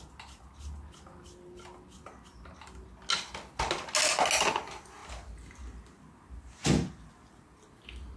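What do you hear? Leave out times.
Scattered small clicks and taps of plastic parts and screws being handled while a radio-controlled toy tractor is put back together.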